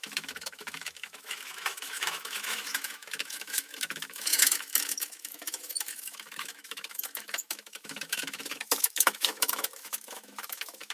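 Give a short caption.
Hands-on work hanging a ceiling drywall sheet on a drywall lift: rough scraping and rustling, with one louder burst.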